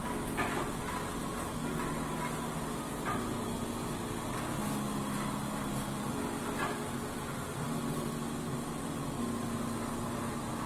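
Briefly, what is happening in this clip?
Twin-arm dough kneading machine running, its arms churning a batch of flour dough in a steel bowl: a steady mechanical noise with occasional knocks.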